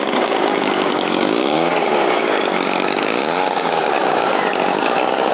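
Engine of a large radio-controlled model biplane running as it taxis, a steady buzz that rises and falls in pitch twice.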